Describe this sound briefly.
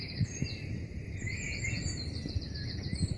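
Several birds chirping and trilling in quick, overlapping phrases over a low background rumble.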